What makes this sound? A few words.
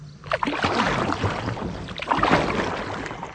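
kayak paddle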